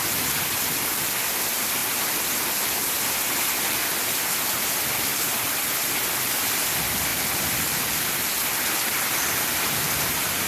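Heavy rain pouring down steadily on a street, an even, unbroken hiss.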